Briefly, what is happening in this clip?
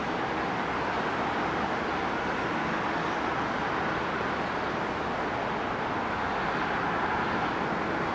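Aircraft engine noise.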